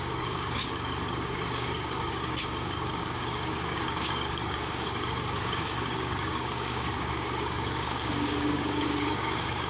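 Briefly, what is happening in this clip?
Small rice combine harvester's engine running steadily.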